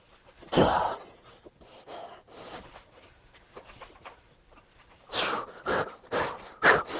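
A man breathing hard under the strain of a barbell set taken to failure. There is a loud forceful exhale about half a second in, softer breaths after it, then a quick run of about five sharp exhales and gasps near the end.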